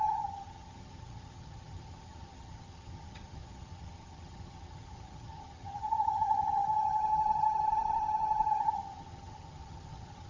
tawny owls calls and approaching thunderstorm ... xlr SASS on tripod to Zoom H5 ... bird calls ... pheasant ... little owl ... red-legged partridge ... there is clipping ... unattended recording ... first real thunderclap at 17:20 ... still don't know why low level rumbles set the pheasants calling ... not one or two ... most of them ... 0